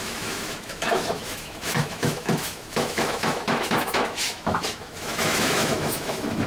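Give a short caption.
Plastic bags rustling and plastic jars being handled.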